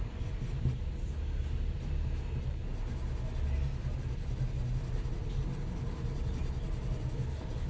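Coloured pencil scratching on drawing paper, over a low steady rumble.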